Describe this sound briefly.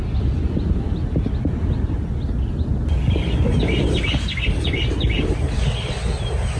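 Outdoor beach ambience: a steady low rumble of wind on the microphone.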